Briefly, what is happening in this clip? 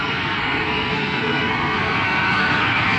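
Jet aircraft engine noise: a steady rushing sound with a thin high whine that slowly rises in pitch.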